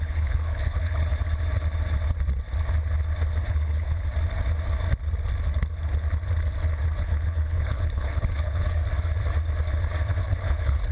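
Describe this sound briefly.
Wind buffeting the microphone of a handlebar-mounted action camera on a road bike descending at high speed: a loud, steady low rumble.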